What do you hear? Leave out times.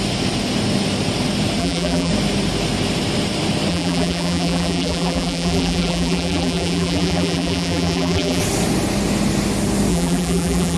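Corn flour milling plant machinery running: a steady hum and whir of the mills, sifters and elevators.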